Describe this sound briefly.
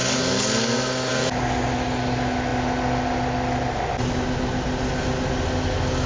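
Heavy vehicle engine running steadily.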